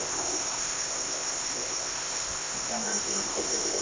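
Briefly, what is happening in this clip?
Insects singing outdoors in a steady, high-pitched drone.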